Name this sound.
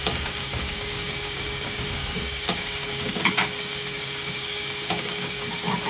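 marble run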